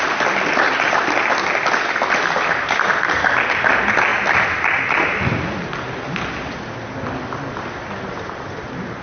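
Spectators clapping after a won table tennis point, the applause dying away about five and a half seconds in.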